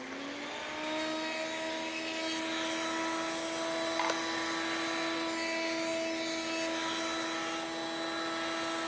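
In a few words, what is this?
router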